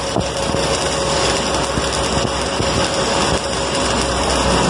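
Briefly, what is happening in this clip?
Stick-welding arc from a 3/32-inch electrode on steel plate, crackling and sizzling unevenly with sharp spatter pops as a weaving bead is laid.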